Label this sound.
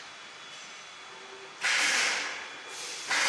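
hiss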